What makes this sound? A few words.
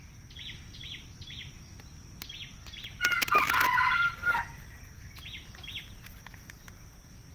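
rooster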